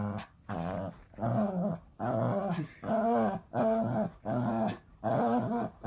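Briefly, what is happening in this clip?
Dog play-growling while tugging on a rope toy.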